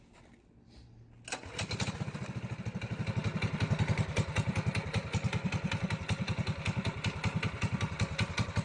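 Minibike's Predator 212cc single-cylinder four-stroke engine starting: it catches suddenly about a second in, then keeps running with steady, rapid firing, growing a little louder over the next couple of seconds.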